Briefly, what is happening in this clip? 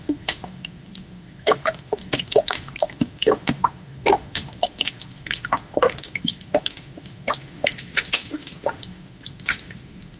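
Water sloshing and splashing inside a plastic water bottle being shaken, a dense, irregular run of splashes and sharp clicks.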